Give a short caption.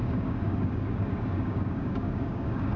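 Steady in-flight cabin drone of an Airbus A380, the rush of engines and airflow with a low hum underneath.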